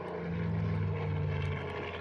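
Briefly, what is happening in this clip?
Single-engine propeller aircraft flying past with a steady engine drone.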